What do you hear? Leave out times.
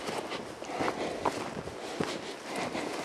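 Footsteps of someone walking outdoors: a continuous run of short, irregular steps.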